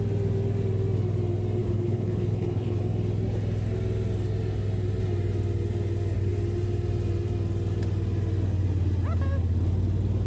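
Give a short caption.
Engine of a vehicle being ridden over rough ground, running at a steady, even speed with only slight rises and falls in pitch.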